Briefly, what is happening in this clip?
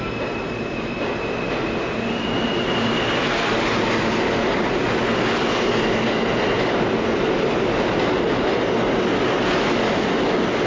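R160 New York City subway train pulling out of the station.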